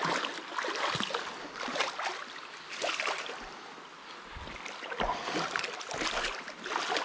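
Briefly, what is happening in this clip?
Hooked salmon thrashing and splashing at the surface of a shallow river as it is played on a rod, over the steady rush of the current.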